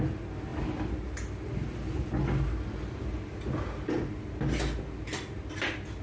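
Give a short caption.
Metal parts of a transfer case clinking and knocking as it is taken apart by hand: gears, shafts and the cast housing striking each other and the workbench. Scattered sharp knocks.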